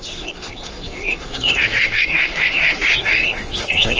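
High-pitched animal chirping: a rapid run of short chirps, about five or six a second, starting about one and a half seconds in. It is followed by a few quick rising-and-falling chirps near the end.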